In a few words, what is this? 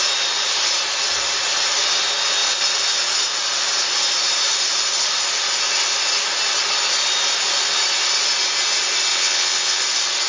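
table saw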